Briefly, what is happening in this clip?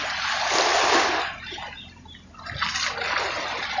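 Sea water lapping and splashing against a boat's hull, rising and falling in two swells of rushing noise.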